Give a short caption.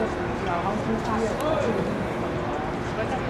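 Players' voices calling out across the court during a small-sided football game, over the general noise of play.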